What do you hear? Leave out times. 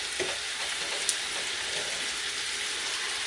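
Low, steady sizzle of food frying in oil in a skillet, with a few small sharp clicks and crinkles as chicken bouillon cubes are unwrapped over a pot of beans.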